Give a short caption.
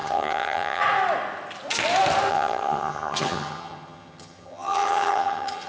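Kendo fighters' kiai: four long, held shouts. Between them come sharp knocks of bamboo shinai striking and feet stamping on the wooden floor.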